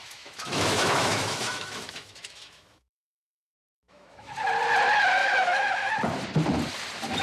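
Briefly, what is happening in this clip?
Car tyres screeching briefly at two steady pitches.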